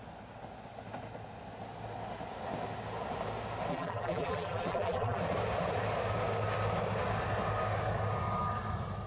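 Passenger multiple-unit train passing on a curving track, growing steadily louder as it approaches, with a steady low hum under the rumble and rattle of wheels on the rails. A faint high whine shows near its loudest, before the sound falls away near the end.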